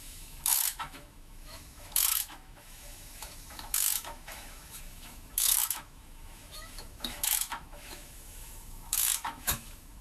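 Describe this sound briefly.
Socket ratchet on the crankshaft bolt of a 4G63 engine, turning the engine over by hand.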